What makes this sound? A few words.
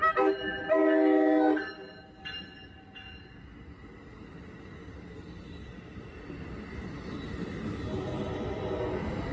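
train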